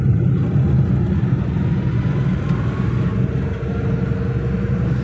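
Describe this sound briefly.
Steady low rumble of a car driving along a road, heard from inside the cabin.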